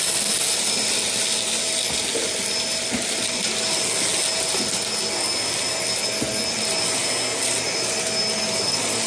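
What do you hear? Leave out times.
Stick vacuum running steadily with a constant whine, sucking up a dry mix of confetti and glitter from carpet.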